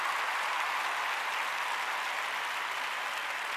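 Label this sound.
audience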